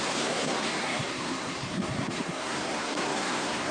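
Shallow sea water washing steadily against a rocky shore, with faint distant voices.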